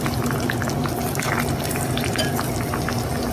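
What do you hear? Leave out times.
Raw shrimp being added to a stainless steel pan of simmering sauce and moved about: soft wet sounds, light clinks against the pan and the sauce bubbling, over a steady low hum.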